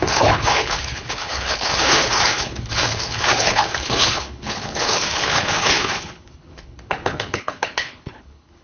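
Tissue paper crinkling and rustling as it is unfolded and handled, followed about six and a half seconds in by a short run of light taps.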